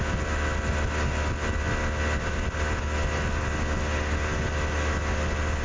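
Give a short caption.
Speedboat's outboard engine running steadily at full speed, heard from on board, with a constant low hum and the rush of water along the hull.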